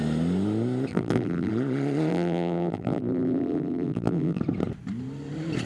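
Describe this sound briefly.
Rally car engines revving hard at full throttle through gravel stage corners. The pitch climbs and drops several times with gear changes and lifts, with sharp cracks and clatter in between.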